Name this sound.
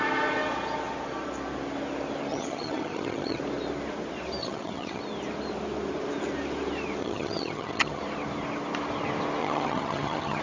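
train horn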